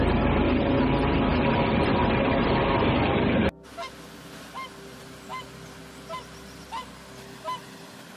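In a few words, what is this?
tiger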